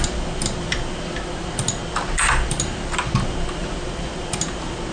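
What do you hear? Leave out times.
Computer keyboard keys clicking in several short bursts of typing separated by pauses.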